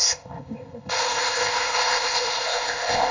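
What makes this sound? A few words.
goat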